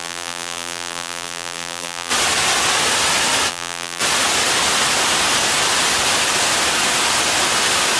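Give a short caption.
Waterfall cascading over a sloping rock face into a pool: a steady rush of falling water.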